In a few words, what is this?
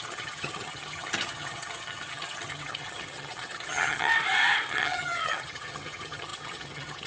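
rooster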